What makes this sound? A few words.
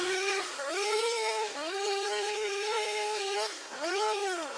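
chainsaw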